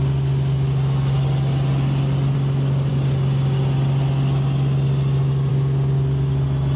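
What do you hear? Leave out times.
Robinson R44 Raven helicopter's piston engine and rotors running, heard inside the cabin: a loud, steady drone with a strong low hum, on a landing approach.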